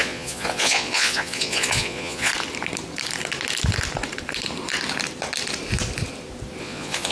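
Thin LDPE plastic blind-bag wrapper crinkling as fingers pull it open and unwrap a small toy figure, in many irregular sharp crackles.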